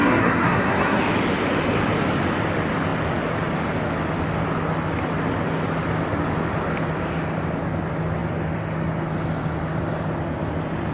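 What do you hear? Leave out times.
Airbus A340-300 on final approach, its four CFM56 engines making a continuous rushing jet noise.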